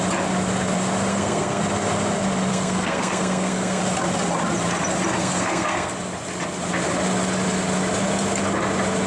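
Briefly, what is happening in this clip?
Caterpillar hydraulic excavator running steadily with a constant engine drone while its demolition grapple tears into a building's roof and brick walls, with scattered knocks and the clatter of breaking masonry and debris.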